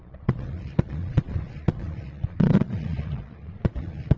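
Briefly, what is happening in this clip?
Daylight fireworks display: aerial shells bursting overhead in rapid, overlapping volleys of sharp bangs.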